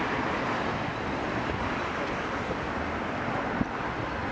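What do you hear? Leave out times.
City street traffic: cars passing in a steady road noise that swells as each one goes by.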